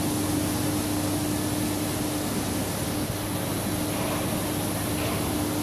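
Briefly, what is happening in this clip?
Maxis fully automatic carpet washing machine running while it washes a carpet: a steady mechanical hum under an even hiss.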